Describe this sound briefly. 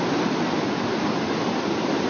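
Ocean surf breaking and washing in whitewater, a steady rushing noise.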